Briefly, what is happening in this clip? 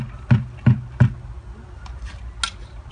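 Sharp knocks of hand tools on brick and stone during grave masonry work.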